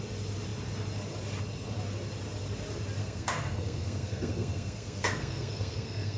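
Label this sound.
ladle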